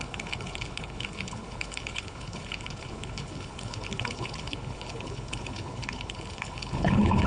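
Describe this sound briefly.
Underwater sound at a coral reef: a quiet haze with fine clicks.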